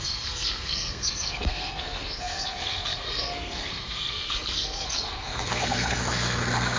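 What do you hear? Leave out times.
Many small birds in an aviary chirping and twittering in short rising calls, with a lower call repeating underneath.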